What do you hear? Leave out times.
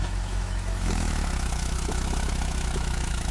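Mahindra Arjun Ultra-1 555 tractor's diesel engine labouring under load as it drags a loaded trailer out of mud, revving up and easing off several times.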